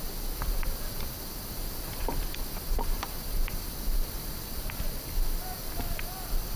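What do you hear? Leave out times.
Scattered sharp pops of paintball markers firing around the field, irregularly spaced.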